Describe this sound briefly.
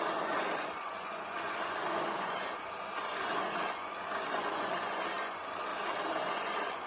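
Parkside PDM 600 wood lathe running while a hand-held turning chisel cuts a spinning wooden spindle.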